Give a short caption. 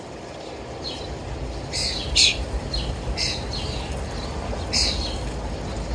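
Wild birds chirping outside a window screen.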